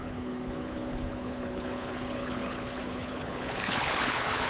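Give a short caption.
A small motor running steadily at one unchanging pitch.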